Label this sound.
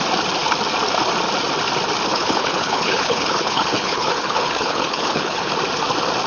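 waterfall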